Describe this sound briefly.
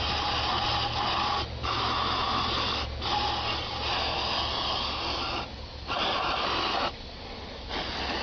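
Aerosol can of brake cleaner spraying in a steady hiss, stopping briefly several times between squirts, as the solvent washes grease residue out of a differential cover.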